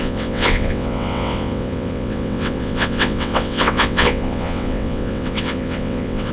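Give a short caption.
Plastic blister packaging being cut open with a box cutter and handled: scattered sharp clicks, taps and crinkles.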